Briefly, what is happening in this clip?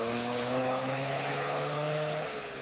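Trabant P60 rally car's two-stroke twin-cylinder engine revving hard along the stage. Its pitch climbs through each gear and falls back at every shift.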